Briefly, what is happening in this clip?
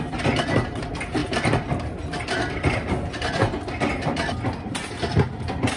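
Factory machinery running with continuous rapid clattering over a steady hum.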